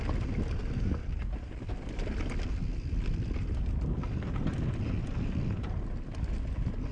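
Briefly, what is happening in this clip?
Wind buffeting an action camera's microphone on a fast mountain bike descent, with the tyres rolling over a dirt trail and the bike clattering over bumps throughout.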